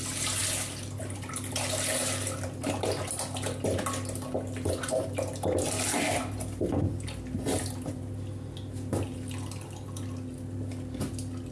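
Milk pouring from a one-litre carton into a stainless-steel pot, splashing and trickling unevenly as the carton is tipped and squeezed empty, with a few louder bumps along the way.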